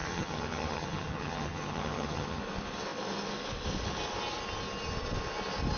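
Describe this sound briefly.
Norwood Lumberlite ML26 portable bandsaw mill running, its band blade cutting lengthwise through an ash log.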